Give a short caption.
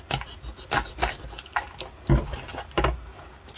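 Snap-off utility knife blade cutting through paper along the spine hinge of an old hardcover book.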